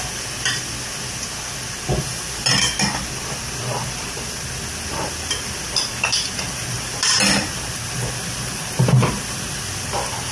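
Pork belly frying in a nonstick pan with a low steady sizzle, while metal tongs clink and scrape against the pan and a plate as pieces are moved in. The loudest clatters come about two and a half, seven, and nine seconds in.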